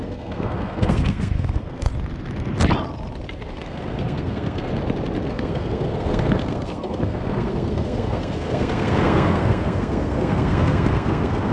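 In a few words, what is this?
wind noise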